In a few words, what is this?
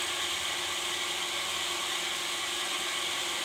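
machine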